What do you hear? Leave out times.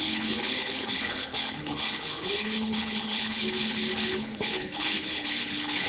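Intake valve of a Lycoming O-320 cylinder being hand-lapped into its seat.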